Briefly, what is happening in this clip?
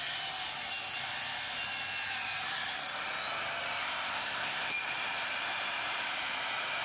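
Angle grinder mounted in a homemade chop-saw stand, its cut-off disc running steadily through steel profile tube with a grinding whine while short braces are cut off.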